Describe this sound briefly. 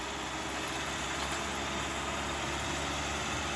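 Caterpillar 434E backhoe loader's diesel engine working under load as the front bucket pushes soil.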